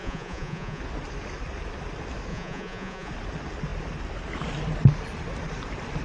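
A small, shallow stream flowing steadily, with a single sharp knock about five seconds in.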